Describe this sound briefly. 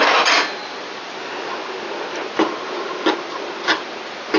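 A metal teaspoon stirring hot cream into grated dark chocolate in a bowl to melt it for a glaze, clinking against the bowl.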